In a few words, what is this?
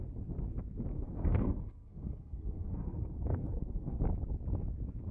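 wind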